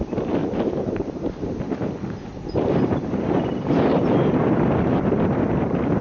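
Wind blowing across the microphone: a rough, uneven rush that grows louder about two and a half seconds in.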